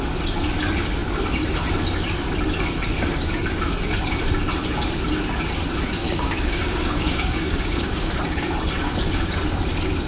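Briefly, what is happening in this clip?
Cat licking and grooming itself after eating treats: faint, irregular wet licking clicks over a low, steady room hum.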